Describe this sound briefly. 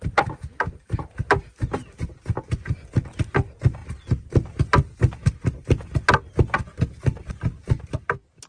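Long wooden pestles pounding pearl millet (mahangu) in a mortar, several women striking in turn.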